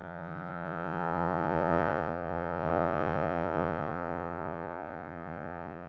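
Kawasaki Z900 inline-four engine, heard from the rider's seat, pulling hard in second gear with its pitch rising. About one and a half seconds in it shifts up to third, and a loud rush of wind takes over. The engine then eases off as the bike slows, its sound fading toward the end.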